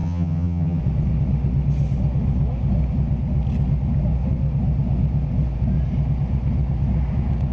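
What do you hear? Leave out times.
Motorcycle engines idling and running at walking pace, a steady low drone.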